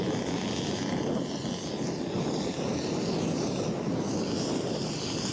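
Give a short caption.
Radio-controlled model plane's 40cc DLE two-stroke gas engine. It is first heard in flight overhead, its pitch rising and falling as it passes.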